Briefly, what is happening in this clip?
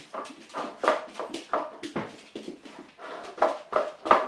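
A spaniel's claws tapping on a hardwood floor as she prances on the spot, excited for her food.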